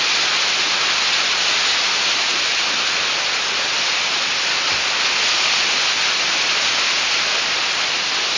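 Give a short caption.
A steady, even hiss.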